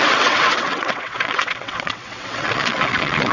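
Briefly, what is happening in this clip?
Strong wind buffeting the camera microphone.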